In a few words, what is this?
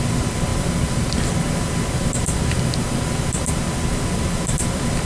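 computer mouse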